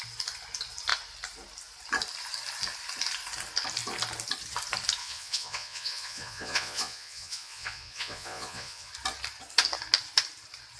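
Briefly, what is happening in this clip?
Chopped onions frying in hot mustard oil with cumin seeds in a kadhai: a steady sizzle with frequent sharp crackles and pops.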